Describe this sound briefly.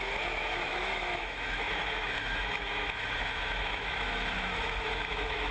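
Dirt late model race car's V8 engine heard from inside the cockpit, running loud without a break, its pitch rising and falling as the throttle is worked.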